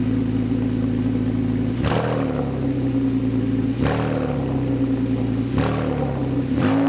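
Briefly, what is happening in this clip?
Straight-piped Porsche 997 Carrera S 3.8-litre flat-six, its mufflers replaced by bypass pipes, cold-started.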